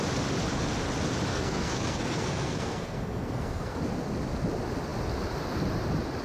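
Loud rushing and churning of a whitewater rapid right at the microphone as an inflatable kayak runs through it, the water splashing around the boat; the hissing top eases a little about two and a half seconds in.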